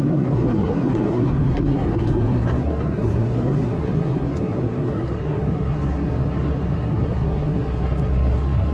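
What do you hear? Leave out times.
Steady engine drone and road rumble heard inside the cab of a moving vehicle cruising on a highway.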